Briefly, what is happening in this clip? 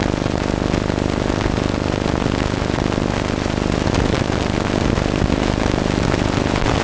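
Steady hiss and low hum of an old film soundtrack carrying no programme sound.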